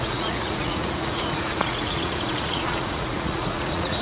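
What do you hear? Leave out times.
A horse whinnying over faint outdoor ambience, with scattered light clicks.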